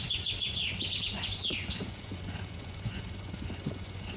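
A songbird sings one quick trill of high notes that fall in pitch, lasting about two seconds, over soft scattered footsteps on a dirt track.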